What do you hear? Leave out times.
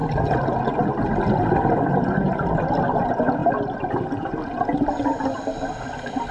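Scuba regulator breathing underwater.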